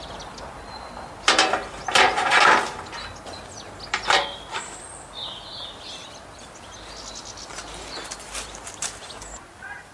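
Metal baking trays knocking and clattering against each other as one tray is set onto another. There is a run of rattling knocks about one and a half seconds in and a shorter knock about four seconds in.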